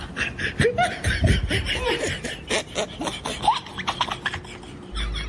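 A person laughing in quick, breathy snickers, with short squeaky rises and falls in pitch.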